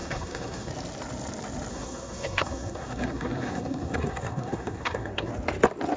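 Longboard wheels rolling over wet asphalt with a skateboard stacked on its deck: a steady rumble with a faint hum and scattered clicks. A few sharper knocks come near the end as the rider steps down and the top board rocks.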